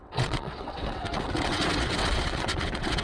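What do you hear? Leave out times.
Steady road noise inside a moving car.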